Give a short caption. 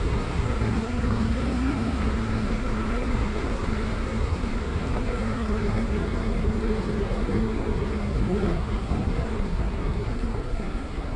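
Seibu 2000 series electric train running at speed, heard inside the car: a steady hum from the field-chopper-controlled traction motors over wheel-and-rail rumble.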